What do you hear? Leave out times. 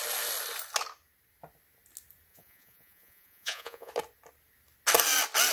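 Cordless drill/driver with a screwdriver bit turning the screws of a battery pack's metal hold-down brackets. It runs in three spells.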